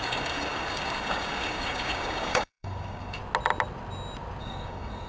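Heavy rain falling on a garden, a steady hiss that cuts off abruptly about two and a half seconds in with a loud click and a moment of dead silence. After that comes a much quieter, steady background with a few small clicks.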